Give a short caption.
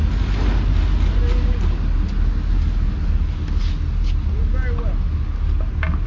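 Open-air ambience: a steady low rumble, like wind on the microphone or distant traffic, runs throughout, with scattered sharp taps and a few short chirps.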